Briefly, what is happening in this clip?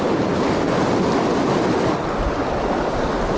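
Mountain stream running high and fast over rocks, a steady rush of white water from high spring flows.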